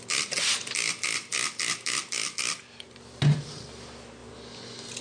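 Quick scrubbing strokes of a blue-steel knife blade on a 320-grit Nubatama Bamboo waterstone, about four a second, stopping about two and a half seconds in. A single sharp knock follows half a second later.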